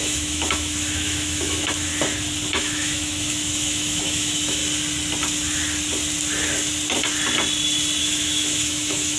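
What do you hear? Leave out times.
Diced potatoes frying in oil in a non-stick pan with a steady sizzle, stirred with a spatula that scrapes and taps against the pan now and then.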